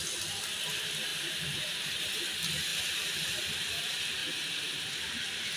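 Uttapam batter sizzling on a hot, oiled non-stick tawa as it is spread with a silicone spatula: a steady hiss.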